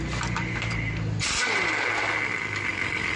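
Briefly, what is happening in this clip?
Hand tools undoing the bolts of an automatic transmission case.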